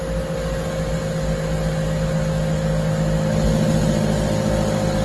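Harman pellet stove combustion blower (exhaust fan motor) running with a steady hum and whir. Its bearings, about ten years old, are starting to go bad.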